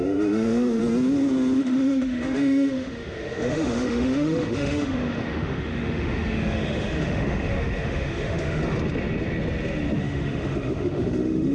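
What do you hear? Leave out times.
KTM 250 SX two-stroke motocross engine heard from the rider's seat, revving hard up and down as it is ridden around the track, the pitch repeatedly climbing and dropping through throttle and gear changes.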